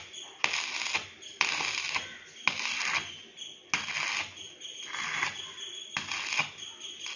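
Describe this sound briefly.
Stick (rod electrode) arc welding on steel flat bar.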